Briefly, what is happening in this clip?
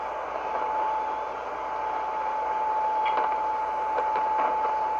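Shortwave receiver tuned to 7.267 MHz in the 40-metre band, giving a steady hiss of band noise between transmissions.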